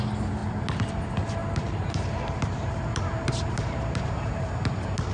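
Basketball being dribbled on an outdoor concrete court: sharp, irregular bounces about twice a second.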